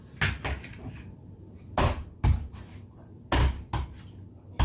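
A series of about seven sharp, irregular knocks and thumps as outdoor furniture parts are handled and fitted together during assembly, the loudest two about two and three and a half seconds in.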